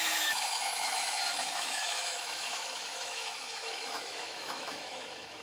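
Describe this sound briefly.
Table saw running and cutting slots into a plastic sheet, with a steady high whine.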